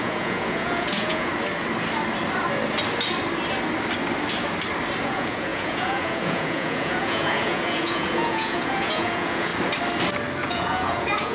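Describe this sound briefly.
Dining-room hubbub: indistinct chatter of diners, with frequent light clinks of plates, serving spoons and cutlery scattered throughout.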